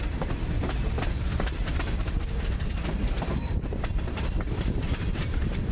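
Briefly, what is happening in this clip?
Freight train cars, covered hoppers and tank cars, rolling past close by: a steady rumble of steel wheels on the rails with a rapid run of clicks and clacks as the wheels cross the rail joints.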